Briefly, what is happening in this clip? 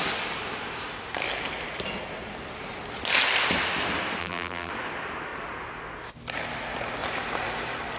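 Ice hockey shooting practice in an empty indoor rink: several sharp stick-on-puck cracks and puck impacts echo through the arena.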